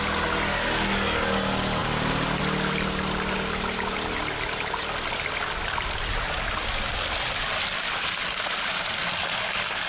Farmland irrigation waterway, The sound of water, Bird calls, traffic sound
Sony PCM D50
New Taipei City, Linkou District, 106縣道22號, 4 July 2012